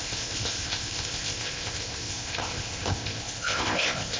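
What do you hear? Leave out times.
Food sizzling in a frying pan on a gas stove, with a spatula stirring and scraping against the pan in small clicks.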